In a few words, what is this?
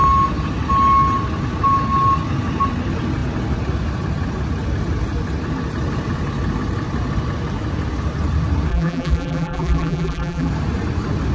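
tow truck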